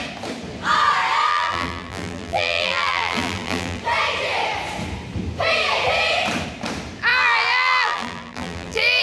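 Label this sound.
cheerleaders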